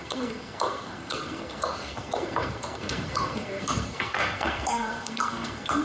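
Irregular light clinks and taps of plates, cups and glasses being handled on a table during a meal, about two or three a second, some with a short ringing tail.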